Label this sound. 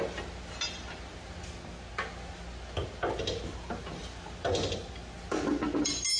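metal tools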